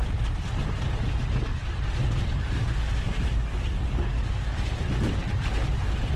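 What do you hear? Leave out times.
Steady wind rumble buffeting the microphone of a camera carried on an e-mountain bike as it climbs a track.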